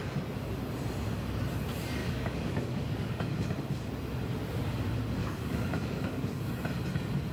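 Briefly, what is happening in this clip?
Loaded container wagons of a freight train rolling past: a steady rumble of steel wheels on rail, with a few sharp clicks scattered through it.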